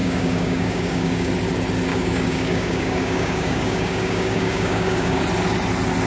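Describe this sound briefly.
Tractor-driven thresher running steadily while threshing fenugreek: the diesel tractor engine runs under load and the threshing machine churns along with it.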